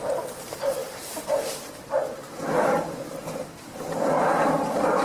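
Steel roller bearings of a homemade linear-bearing carriage rolling along an angle-iron rail as it is pushed back and forth by hand. It rumbles in a series of swells that grow longer and louder in the second half.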